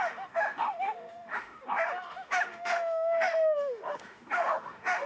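Dog barking repeatedly in short, sharp bursts, about a dozen barks, excited while running an agility course. A little past the middle comes one long drawn-out cry that drops in pitch as it ends.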